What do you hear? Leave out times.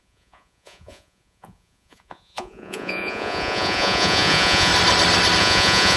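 Metal lathe running.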